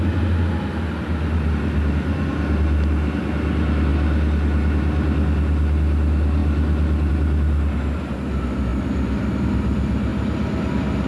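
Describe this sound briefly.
Guilford EMD GP35 diesel locomotives with turbocharged 16-cylinder engines running as the lead unit approaches slowly, a steady low rumble.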